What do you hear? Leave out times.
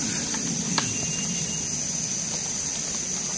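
Tropical forest ambience.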